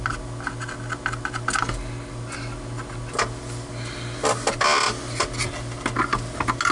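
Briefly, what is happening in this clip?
Light clicks and taps of hands and tools working at a soldering bench.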